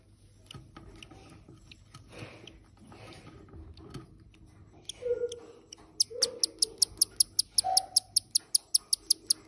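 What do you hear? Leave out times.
Newly hatched cockatiel chick begging.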